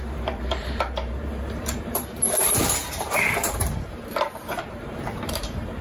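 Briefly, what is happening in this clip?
Honda Komame F220 mini-cultivator being pull-started by its recoil starter.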